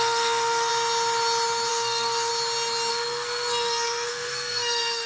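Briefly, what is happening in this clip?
Compact trim router running with a steady high whine while its straight bit cuts a groove in a cedar board along a straight-edge guide.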